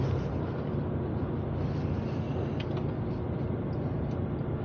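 Motorhome driving, heard from inside the cab: a steady low engine hum over road and tyre noise.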